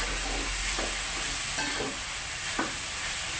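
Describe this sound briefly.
Kikil (beef skin) and tofu stir-frying in hot oil in a metal wok, a steady sizzle, with a metal spatula now and then scraping and clinking against the pan.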